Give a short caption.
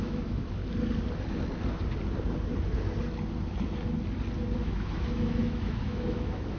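A sailboat's inboard diesel engine running steadily while motorsailing, a low steady drone, under wind noise on the microphone and water washing past the hull.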